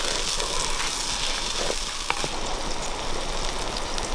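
Masala-and-tamarind curry base boiling in a clay pot, a steady bubbling sizzle. A few light clicks from a spatula stirring.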